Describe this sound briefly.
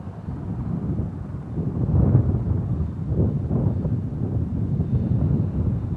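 Wind buffeting an outdoor microphone.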